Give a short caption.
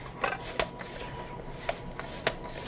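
Zucchini being sliced on a mandoline slicer with a hand guard: a few light, scattered clicks and taps.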